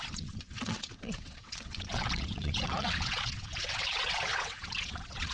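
Hands and bare feet sloshing and splashing through shallow muddy water while digging in the mud, with irregular wet slaps, heaviest in the middle.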